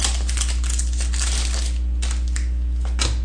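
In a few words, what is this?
card wrapper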